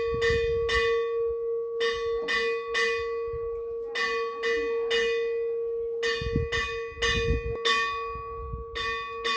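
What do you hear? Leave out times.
Brass puja hand bell (ghanta) rung continuously with quick, uneven strokes that come in clusters. A clear ringing tone is held between the strikes. It accompanies the incense (dhoop) offering to the deities.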